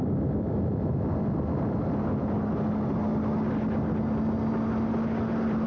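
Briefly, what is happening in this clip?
Honda CB650R's inline-four engine running at high revs on the road.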